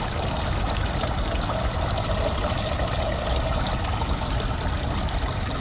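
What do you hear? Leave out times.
Steady hiss of water in a flooded street gutter: light rain falling on standing water and water trickling at a storm drain grate clogged with leaves.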